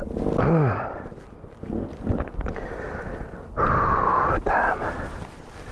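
A man groaning and breathing hard in pain: a short falling groan about half a second in, then a loud breathy exhale about four seconds in.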